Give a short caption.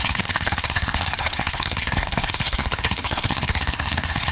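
A high-output 140cc single-cylinder pit-bike engine in a go-kart idling with a fast, even putter.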